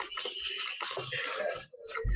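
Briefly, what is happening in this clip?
Playing cards handled and dealt onto a wooden tabletop.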